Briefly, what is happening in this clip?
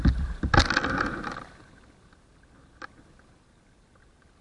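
Kayak paddle strokes in calm river water.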